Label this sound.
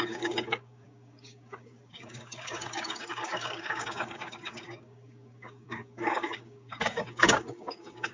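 mechanism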